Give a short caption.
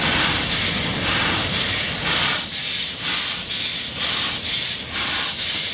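Narrow-gauge steam locomotive shunting wagons: a loud steam hiss with rhythmic exhaust chuffs as it works.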